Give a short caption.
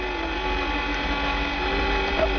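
Anchor windlass hauling in the anchor chain.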